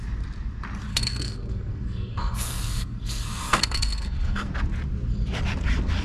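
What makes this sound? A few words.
spray paint can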